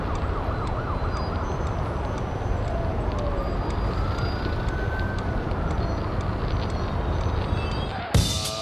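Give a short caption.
Soundtrack of a promotional video's dark opening played over a hall's PA.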